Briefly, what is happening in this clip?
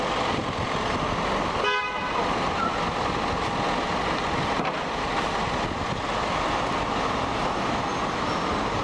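City street traffic noise, a steady din with a vehicle horn tooting.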